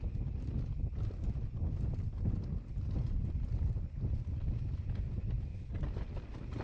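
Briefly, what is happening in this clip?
Wind buffeting the microphone over the rumble of an electric mountain bike's tyres rolling fast down a rough dirt and stone trail, with frequent short knocks and rattles from the bike over the bumps.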